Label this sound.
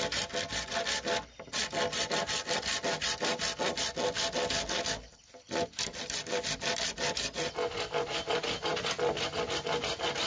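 hand saw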